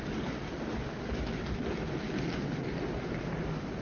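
Steady low rumble and hiss of wind and handling noise on the microphone of a camera carried at walking pace.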